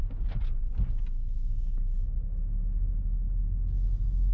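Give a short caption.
Citroën car heard from inside the cabin while driving: a steady low engine and road rumble, with the engine note falling and rising as the car changes speed, and a few light clicks and knocks.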